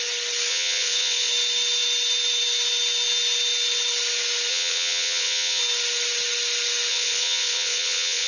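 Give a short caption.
Metal lathe turning the hub of a small metal part.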